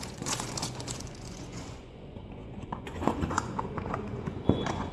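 Clear plastic bag around a wireless mouse crinkling as it is handled, then scattered taps and rustles of a cardboard box being handled. There is a quieter lull about halfway through.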